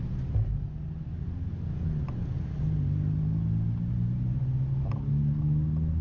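Road traffic: motor vehicle engines running, with a low engine hum that grows louder about three seconds in as a vehicle moves off nearby, and a couple of faint clicks.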